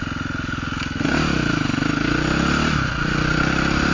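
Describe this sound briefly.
KTM dirt bike engine pulling hard as it accelerates.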